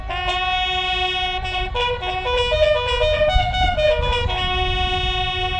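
Military band playing a long held chord, then a short run of changing notes about two seconds in, then another held chord.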